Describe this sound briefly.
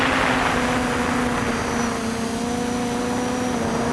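Quadcopter's four SunnySky 2212-13 980kv brushless motors spinning 9x5 propellers, a steady droning whine heard from the onboard camera. A rushing noise swells and fades several times.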